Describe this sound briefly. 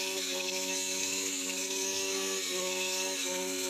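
Petrol brush cutter engine running steadily at high speed while cutting grass.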